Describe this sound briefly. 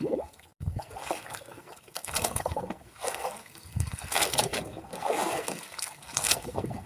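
Water lapping and sloshing against the hull of a small wooden fishing boat, in uneven splashy surges, with short scrapes and knocks as a handline is hauled in by hand.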